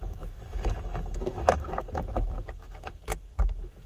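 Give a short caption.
Irregular small metallic clicks and taps as an Allen key turns a screw on a metal mirror-mount bracket, mixed with handling sounds of fingers on the mount.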